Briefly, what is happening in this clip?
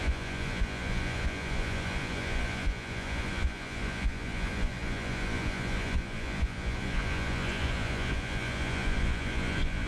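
Wind buffeting the microphone in irregular gusts over small waves breaking on the shore, with a faint steady high tone underneath.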